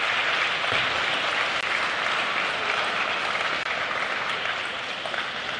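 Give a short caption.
Crowd applause running steadily through a table tennis rally.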